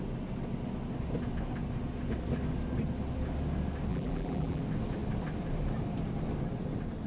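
Scania P360 dump truck's diesel engine running steadily with a low hum as the truck drives, heard from inside the cab, with scattered light rattles.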